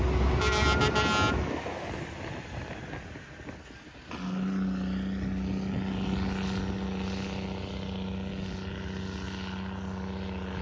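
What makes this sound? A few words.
truck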